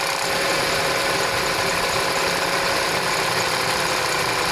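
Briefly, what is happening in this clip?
Audi 3.0 TFSI supercharged V6 running after a cold start, with the mechanical cold-start noise that the owner believes comes from the upper driver's-side cam chain tensioner.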